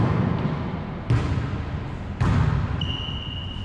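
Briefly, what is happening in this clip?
Wallyball rally in an enclosed racquetball court.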